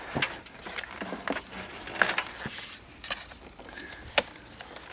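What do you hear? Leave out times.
Irregular clicks, knocks and rattles of plastic intake parts being worked loose and pulled off by hand, as an intake tube and air box come out of a car's engine bay.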